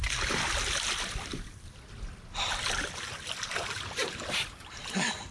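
Wind rumbling on the microphone, with two spells of splashing at the water's surface, one at the start and another about two and a half seconds in, as catfish are released over the side of a boat.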